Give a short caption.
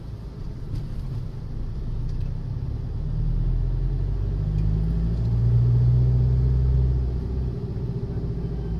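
A car's engine and road noise heard from inside the cabin while driving.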